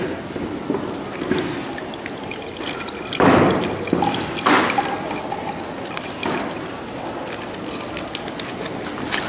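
Strawberry mash and detergent solution poured from a plastic ziplock bag into a glass measuring jug, with the bag rustling in the hands. There are two sharp crackles a little more than a second apart, about three and a half seconds in.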